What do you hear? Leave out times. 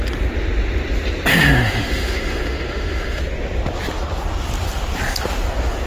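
Wind buffeting the microphone in a steady low rumble.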